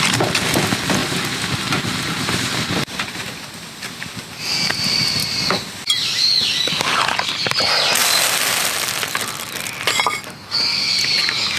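Birds chirping, with high calls about four and a half seconds in and again near the end, over a steady hiss of background noise.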